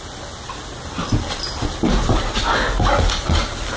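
A husky/Labrador mix puppy's claws clicking and scuffling on a tile floor as it moves about, a string of sharp taps starting about a second in, the loudest near the end.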